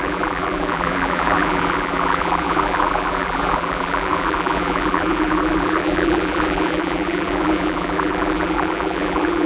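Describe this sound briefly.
Boeing 787-10 airliner taxiing with its jet engines at idle.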